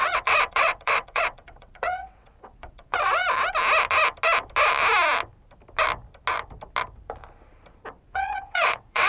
Krügerstraße, Mannheim, Deutschland - Favourite door C 1
Third of my three favourite doors. Creaky hinges of a large metal door recorded with two AKG C 411 contact microphones placed on different parts of the door near the hinges and a Sound Devices 702 Field recorder